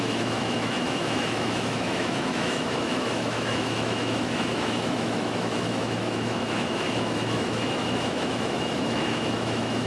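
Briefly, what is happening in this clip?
Series 0 Shinkansen train pulling out and running past the platform: a steady, loud mix of motor hum and rolling noise, with a thin high tone held throughout.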